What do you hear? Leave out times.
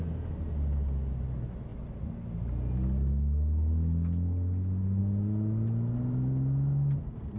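A tuned BMW 1M's twin-turbo straight-six (Devotec, 477 hp, uprated turbos) pulls hard on track and is heard from inside the cabin. Its pitch rises again and again under acceleration and drops at each gear change or lift for a corner.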